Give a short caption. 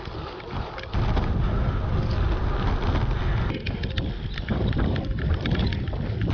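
Wind buffeting the microphone with a loud, gusty rumble and scattered clicks and rattles, as from a mountain bike ridden fast on a rough track.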